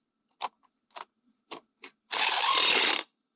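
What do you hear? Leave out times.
Cordless impact wrench nipping up wheel bolts in short bursts of hammering: three quick bursts.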